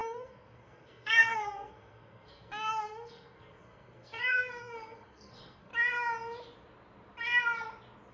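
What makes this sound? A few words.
cat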